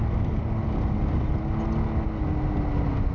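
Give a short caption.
Off-road vehicle's engine pulling steadily while driving on sand.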